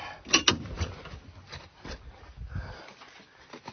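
Cab door of a Kubota utility vehicle being unlatched and opened. There are two sharp clicks about half a second in, then lighter knocks and rattles.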